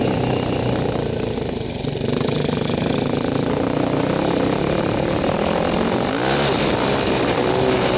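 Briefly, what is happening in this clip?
Yamaha WR450 dirt bike's single-cylinder four-stroke engine heard from on board, revving up and down through the gears as it rides over rough ground.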